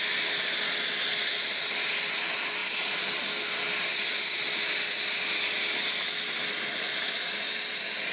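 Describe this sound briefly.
Airbus H145 helicopter's twin turboshaft engines running on the ground: a steady, loud, high-pitched hiss with faint whining tones underneath.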